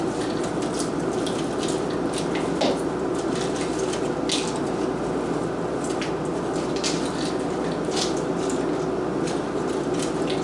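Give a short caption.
Dry grapevine wreath and artificial greenery rustling and crackling under the hands as a sprig is worked in and wired in place.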